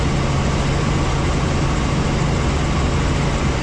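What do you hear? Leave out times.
Helicopter running in flight: a steady, loud drone of engine and rotors, with a constant low hum over an even rush of noise.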